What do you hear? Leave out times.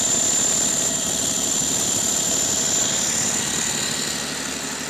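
Kirloskar XL90 diesel engine driving a 125 kVA generator alternator, running steadily with a constant high whine over its hum.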